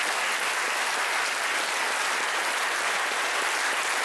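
Audience applauding: a loud, dense, steady round of clapping.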